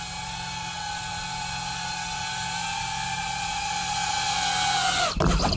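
Pavo30 cinewhoop's brushless motors and ducted propellers whining, growing louder as the quadcopter approaches. About five seconds in the pitch drops suddenly and a loud thump and a few smaller knocks follow as it touches down on the wooden deck, the motors winding down.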